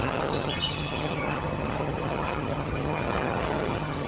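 Airplane flying overhead: a steady low rumble.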